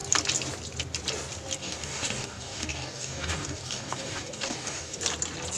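Hand squeezing and mashing water-soaked tamarind in a bowl of water, working the pulp off the seeds: faint, irregular wet squelching and small splashes.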